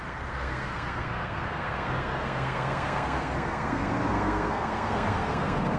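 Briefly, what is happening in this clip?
Road traffic on a busy highway.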